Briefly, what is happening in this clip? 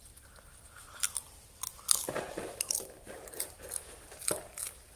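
Popcorn being chewed with the mouth close to the microphone.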